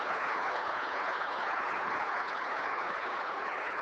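Congregation applauding steadily, heard on an old AM radio broadcast recording.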